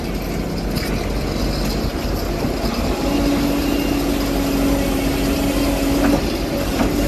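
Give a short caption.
Construction machinery engine running steadily.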